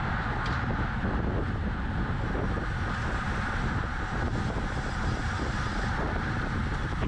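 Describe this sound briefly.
Steady wind noise on the microphone of a camera carried on a racing bicycle at speed, with road and tyre noise underneath.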